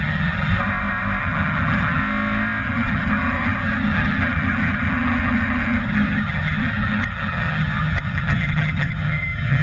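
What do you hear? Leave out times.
Peugeot 106 rally car engine at full effort on a special stage, its pitch climbing and dropping again and again as it runs up through the revs, shifts and lifts for corners.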